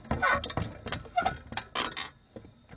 Prom. Charles Trenet, Narbonne, France - metalic vibration 07
metalic umbrella moves with the wind
Captation : ZOOM H4n / AKG C411PP